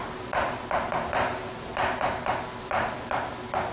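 Chalk tapping and scratching on a blackboard as Korean characters are written: about a dozen short, sharp taps at uneven spacing, one for each stroke.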